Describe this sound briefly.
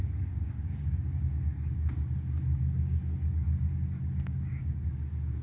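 Steady low engine rumble of an idling motor, with a few faint clicks over it.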